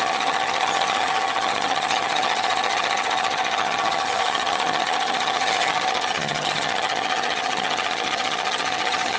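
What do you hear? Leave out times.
Super 8 film projector running, a steady mechanical whirr with a constant tone that does not change.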